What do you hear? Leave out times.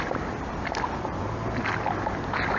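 Footsteps wading through shallow water and mud.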